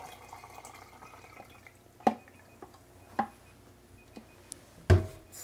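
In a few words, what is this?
running water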